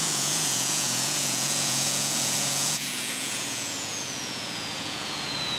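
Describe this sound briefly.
John Deere Super Farm pulling tractor's turbocharged diesel running at full power down the track.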